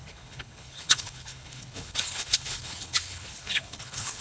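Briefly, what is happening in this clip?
Dry leaves and twigs crackling and snapping irregularly as something moves through leaf litter and undergrowth, over a steady low rumble.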